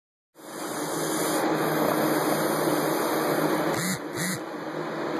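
Western hognose snake hissing: a steady hiss that starts just under half a second in and breaks off briefly twice about three and a half seconds in.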